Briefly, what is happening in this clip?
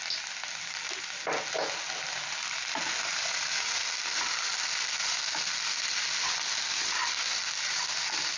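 Chopped cluster beans sizzling in oil in a nonstick pan while a wooden spatula stirs them.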